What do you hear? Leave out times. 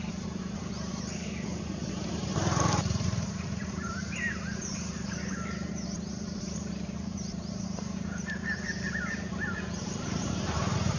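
Birds chirping in short, scattered calls over a steady low hum.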